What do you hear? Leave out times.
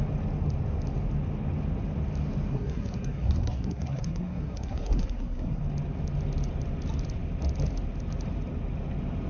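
Steady low rumble of a car being driven, engine and tyres on tarmac heard from inside the cabin.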